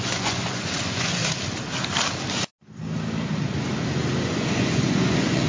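Steady low rumble and hiss of outdoor background noise, with a few faint crackles in the first part. The sound cuts out to silence for a split second about two and a half seconds in, then the steady noise resumes.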